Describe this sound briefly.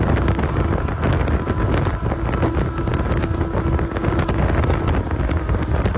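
Motorcycle riding at steady highway speed: a constant engine hum under heavy wind rush buffeting the microphone.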